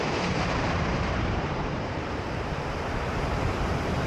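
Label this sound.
ocean waves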